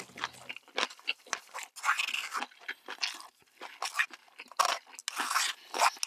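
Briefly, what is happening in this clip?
Close-miked mouth sounds of someone eating braised seafood: a dense, uneven run of short wet clicks and smacks of chewing and biting.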